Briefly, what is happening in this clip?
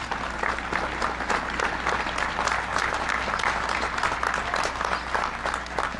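Audience applauding, faint.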